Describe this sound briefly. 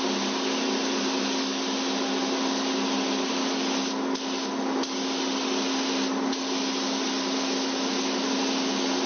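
Steady rush of air with a constant hum from the paint booth's ventilation, and a gravity-feed paint spray gun hissing as it sprays paint, growing brighter in short spells while the trigger is pulled.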